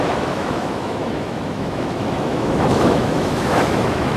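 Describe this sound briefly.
Atlantic surf: waves breaking and washing in.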